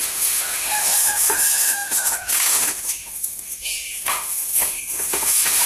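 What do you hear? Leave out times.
Hands and a plastic bag of margarine rubbing and scraping over the inside of an aluminium baking tin, with crinkling plastic and light knocks on the metal.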